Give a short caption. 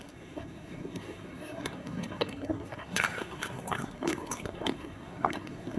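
Close-miked eating of cheese pizza: biting into and chewing the charred crust, with crunching and many sharp mouth clicks.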